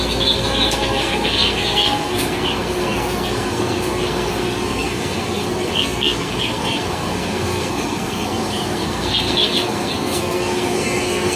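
Small birds chirping in short clusters of quick high notes, repeated every couple of seconds, over a steady low hum.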